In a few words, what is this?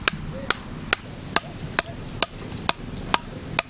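machete on pipe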